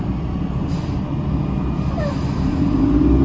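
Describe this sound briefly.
Heavy diesel engines of a Mack LE front-loader garbage truck and a wheel loader running and revving under load while leaves are pushed into the truck's front-load container.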